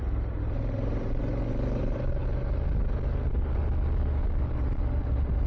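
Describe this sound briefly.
Honda Africa Twin motorcycle on the move: heavy, steady wind rumble on the microphone with the engine running underneath.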